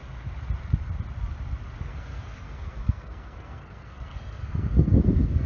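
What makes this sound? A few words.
wind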